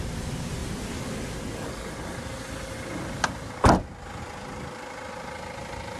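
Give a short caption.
Ford Transit van's engine idling steadily.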